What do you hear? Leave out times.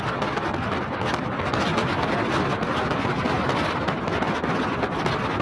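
Steady rush of wind and tyre noise from a car driving on a wet, rough road surface, heard through an open window.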